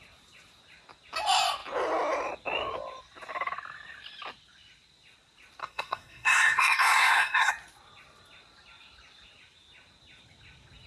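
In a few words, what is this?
rooster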